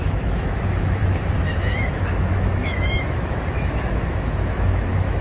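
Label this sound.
bird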